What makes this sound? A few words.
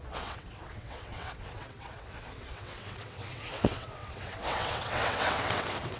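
plastic bag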